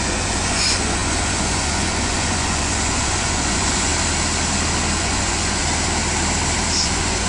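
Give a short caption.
Diesel excavator engine idling steadily, with a few short, sharp high clicks now and then.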